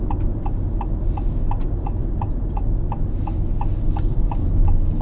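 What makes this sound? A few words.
turn signal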